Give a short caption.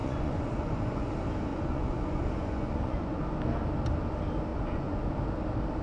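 Steady running noise inside a moving electric suburban passenger train: a constant low rumble of wheels on rail with a faint steady hum.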